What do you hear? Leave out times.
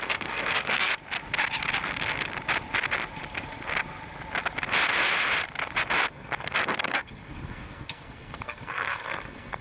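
Beta Alp 200 trail motorcycle descending a rocky, loose-stone track: a constant rushing noise with many sharp knocks and rattles as it jolts over the stones.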